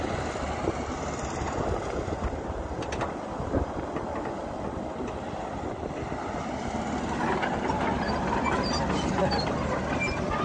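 Diesel engine of a CAT hydraulic excavator running under load as it digs and swings its bucket. In the second half there is a stretch of clatter and sharp knocks, the loudest about nine seconds in, as soil is dumped into the steel bed of a dump truck.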